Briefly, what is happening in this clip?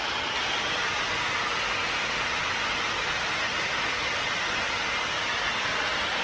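Automatic crystal pendant-making machine running with a steady, even hiss-like machine noise and no distinct strokes.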